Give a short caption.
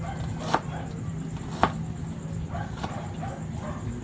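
Kitchen knife chopping an onion on a cutting board.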